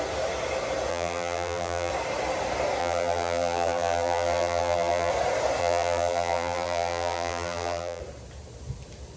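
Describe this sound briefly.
Handheld hair dryer blowing steadily as it dries a child's hair.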